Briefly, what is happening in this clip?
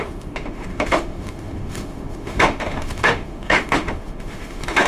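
Plastic wrapping crinkling as it is peeled off a ceramic bowl, with irregular sharp clicks and clinks of the ceramic against a clear tray, about a dozen in all.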